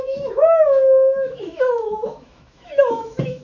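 A person's voice imitating a wolf: about four drawn-out, wavering howls and whines, the longest held for about a second.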